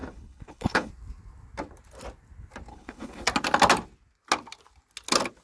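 Scattered clicks, knocks and scrapes of a screwdriver and hands working at the plastic back cover of a flat-screen TV, with a longer stretch of scraping and rattling about three and a half seconds in.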